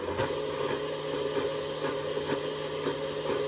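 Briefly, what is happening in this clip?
Countertop blender running under load, puréeing thick sweet potato loosened with oat milk.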